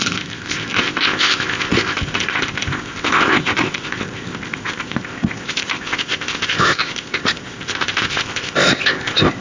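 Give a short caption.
Steel lug nuts clinking as they are run onto a truck wheel's studs.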